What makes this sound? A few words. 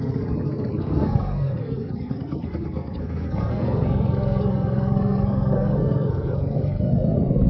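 engine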